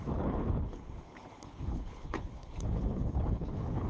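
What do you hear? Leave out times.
Wind buffeting the camera's microphone in gusts.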